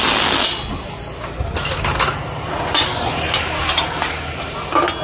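Scattered light metal clicks and knocks of small two-stroke engine parts and hand tools being handled during reassembly, after a loud hiss-like burst of noise in the first half second, over a low steady hum.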